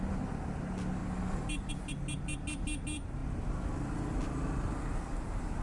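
Motorcycle engine and wind rumble while riding in city traffic, with a rapid string of about seven short, high-pitched horn beeps about two seconds in.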